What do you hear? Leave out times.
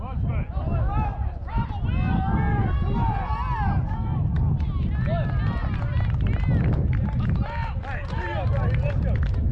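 Many voices shouting and cheering at once from a baseball crowd and team, overlapping with no single clear voice, over a steady low rumble.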